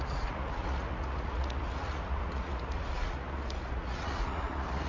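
Steady outdoor background noise, a low rumble with hiss, with a few faint clicks.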